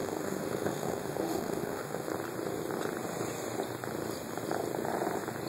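A kitten purring faintly and steadily while being handled.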